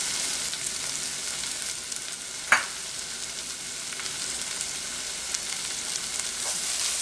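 Sliced onion-flower stalks and grated coconut sizzling steadily in a frying pan while being stirred with a wooden spatula. A sharp knock comes about two and a half seconds in, and a lighter one near the end.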